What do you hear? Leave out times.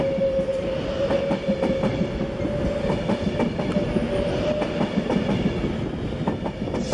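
Avanti West Coast Class 390 Pendolino electric train running past along the platform, its wheels clicking rapidly over the rail joints, with a steady tone beneath.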